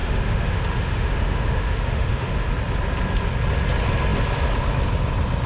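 Massey Ferguson 250 tractor's 2.5-litre three-cylinder diesel engine running steadily.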